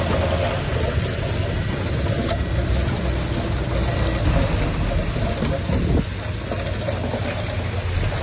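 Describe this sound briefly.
Heavy diesel earthmoving machinery running steadily with a low engine rumble that swells a few times, with scattered sharp clanks.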